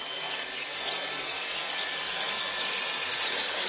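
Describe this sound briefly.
Molybdenum-wire EDM machine cutting: a steady hiss of coolant water flushing over the wire at the cut, with the wire drum turning.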